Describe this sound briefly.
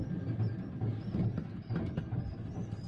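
Boat engine running with a steady low hum, overlaid by irregular knocks and clicks as a fish and a metal hook remover are handled against a plastic bait-board lid.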